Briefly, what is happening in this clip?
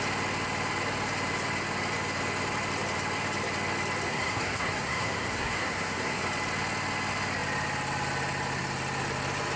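Wood-Mizer LT40 bandsaw mill.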